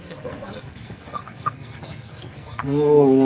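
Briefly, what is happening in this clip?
Chickens clucking and chirping.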